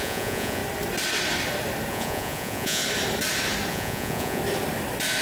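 Four sharp knocks, hammer-like, irregularly spaced and each ringing briefly, over a steady background hum.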